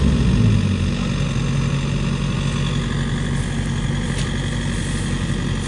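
Engines of a Yanmar combine harvester and a farm tractor running steadily. About half a second in, the deepest, loudest engine note drops away, leaving a quieter, even idle.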